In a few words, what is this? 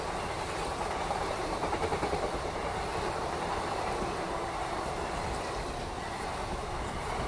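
train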